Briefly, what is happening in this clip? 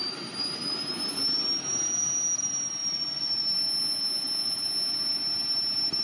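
Model gas-turbine engine of a radio-controlled F-15 jet spooling up on the ground. A high whine climbs in pitch and levels off.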